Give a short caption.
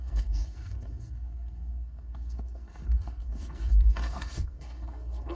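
Leather-rebound Bibles being handled: soft rubbing and scraping of the leather covers and rustling as the pages are fanned through, with scattered sharp knocks as the books are set down.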